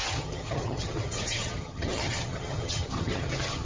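Two men sparring on a concrete floor: a run of short, sharp hissing bursts every half second or so, from quick exhales with the strikes and feet shuffling on the concrete.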